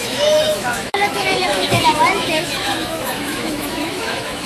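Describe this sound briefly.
Busy shop hubbub.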